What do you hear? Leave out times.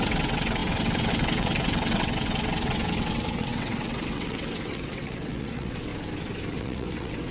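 Mitsubishi L300 four-cylinder diesel engine idling rough and shaking.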